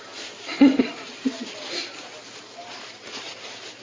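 Short, quiet voice sounds: a brief exclamation or chuckle about a second in, then a couple of smaller murmurs, over a low steady room hum.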